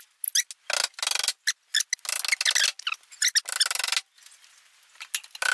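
Hammer driving small nails into a thin 3 mm MDF cabinet back panel, in quick runs of light, high-pitched taps that start and stop, with a short pause a little after the middle.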